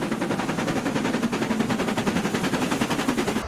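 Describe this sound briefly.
Heavy freight steam locomotive working hard, with rapid, evenly spaced exhaust beats.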